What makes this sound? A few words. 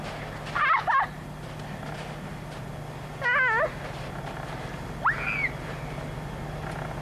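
laughter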